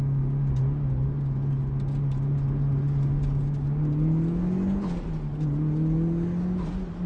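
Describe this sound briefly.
Turbocharged four-cylinder engine of a 2004 Mazdaspeed Miata heard from inside the cabin.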